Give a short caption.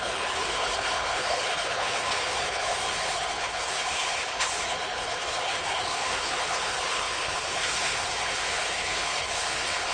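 Freight train of coal hopper cars rolling past: a steady rumble of steel wheels on rail, with a faint high steady whine and a few sharp clacks as wheels cross rail joints.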